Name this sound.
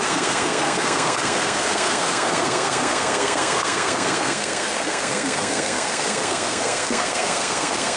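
stream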